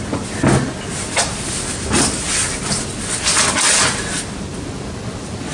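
Plastic GreenStalk planter tiers knocking and scraping as a soil-filled tier is handled and seated onto the stack: a few short clacks and scuffs, the loudest just under half a second in and about three and a half seconds in.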